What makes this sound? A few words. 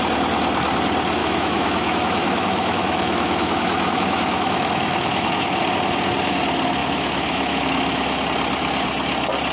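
engine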